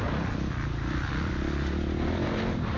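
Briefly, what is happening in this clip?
Dirt bike engine running hard under load, its revs rising and falling repeatedly as the rider works the throttle.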